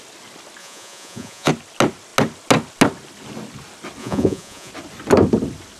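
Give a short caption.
Hammer driving nails into wooden boards.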